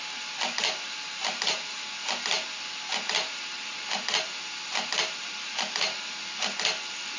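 DSLR camera shutter firing again and again, each shot a quick double click, about one shot a second, as the structured-light scanner takes its series of images of the bone. A faint steady hum lies underneath.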